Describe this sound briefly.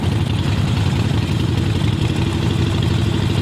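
Motorcycle engine running steadily at low revs, near idle, while the bike crawls along in slow traffic.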